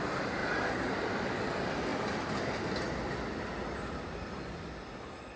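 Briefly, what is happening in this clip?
Long container freight train rolling past close by: steady noise of the wagons' wheels on the rails.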